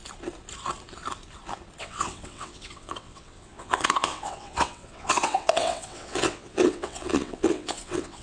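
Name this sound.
ice chewing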